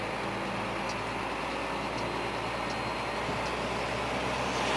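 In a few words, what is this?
truck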